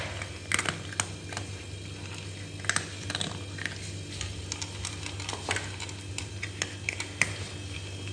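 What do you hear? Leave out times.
Two cats eating dry kibble: irregular, crisp crunching clicks as they chew, over a steady low hum.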